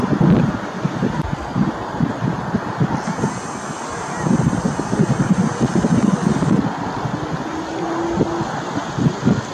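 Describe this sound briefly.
Gusty wind buffeting the microphone, a rough rumble with no clear tone that comes and goes in gusts.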